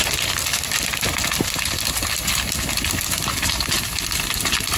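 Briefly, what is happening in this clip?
Waste bins and their slatted bin shed burning hard, the fire crackling and popping continuously with many sharp, irregular snaps.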